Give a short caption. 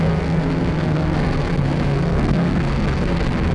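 Small quadcopter drone's electric motors and propellers, recorded by its own onboard camera microphone: a loud, steady buzzing whine whose pitch wavers slightly as the drone flies.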